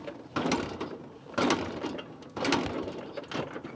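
A motorcycle kick-starter being worked: three or four rattling mechanical strokes about a second apart. The engine does not catch.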